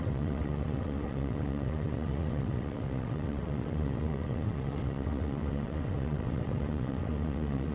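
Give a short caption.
Steady cabin noise inside an Airbus A319-111 seated by the wing during the climb-out: the even rush of air and the drone of its CFM56 engines, with a steady low hum under it.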